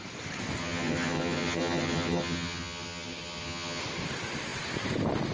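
Steady rushing noise of wind and sea surf on the microphone.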